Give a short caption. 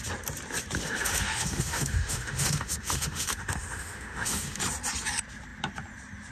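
Hands working plastic wiring-harness connectors behind a car door panel.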